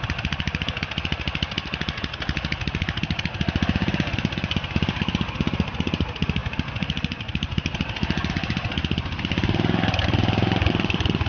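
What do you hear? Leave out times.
Riding lawn mower's small engine running as the mower is driven, with a rapid, rattling firing beat.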